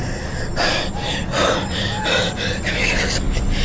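A person drawing short, heavy gasping breaths, about two a second.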